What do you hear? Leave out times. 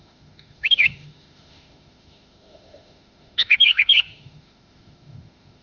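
Sooty-headed bulbul singing: four short, quick warbled phrases, two close together.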